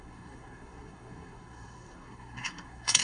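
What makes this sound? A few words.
clicks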